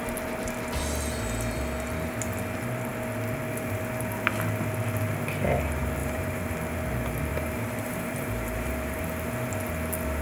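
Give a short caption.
Buttermilk pancake batter frying in hot oil in a cast-iron skillet: a steady sizzle, with a faint steady hum under it and a couple of light clicks.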